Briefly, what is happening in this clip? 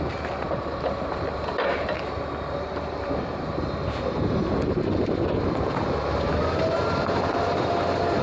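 Timberpro 840B forwarder running steadily, with whining tones that slowly rise and fall in pitch and a few sharp knocks.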